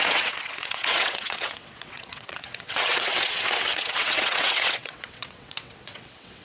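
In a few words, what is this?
plastic wrapping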